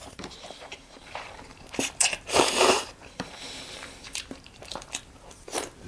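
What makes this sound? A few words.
eating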